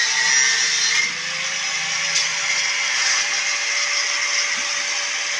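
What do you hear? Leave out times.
Angle grinder with an abrasive disc cutting through steel reinforcing bar, a continuous high grinding whine. The motor's pitch and loudness shift a few times as the disc bites into the steel and eases off.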